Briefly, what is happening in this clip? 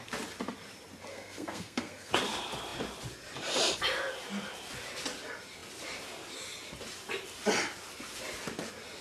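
Scuffling, shuffling feet and occasional bumps of people play-fighting on a garage floor, with faint voices.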